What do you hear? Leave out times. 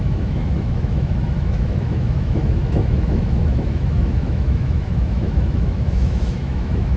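Steady low rumble of a GO Transit commuter train running along the track, heard from inside a passenger coach.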